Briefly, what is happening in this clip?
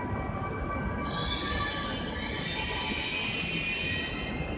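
A shinkansen train creeping in slowly along the platform to couple.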